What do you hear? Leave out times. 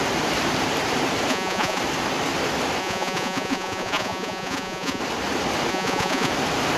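A large pan of rosogollas boiling hard in sugar syrup over a burner: a steady rushing, bubbling noise, with a few light clicks of a ladle against the pan.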